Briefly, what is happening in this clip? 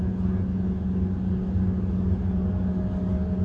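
Steady low hum with a constant tone over a faint rumble: room background noise.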